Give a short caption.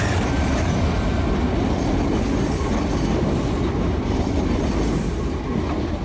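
GB Railfreight Class 66 diesel locomotive with its two-stroke V12 engine running steadily and growing louder as it approaches.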